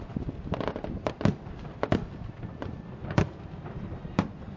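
Aerial fireworks shells bursting in a string of sharp bangs, about eight of them, bunched in the first second and a half and then coming about a second apart, over a continuous low rumble.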